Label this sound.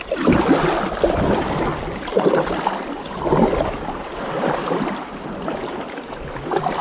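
water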